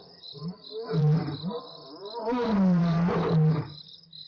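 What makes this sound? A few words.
lion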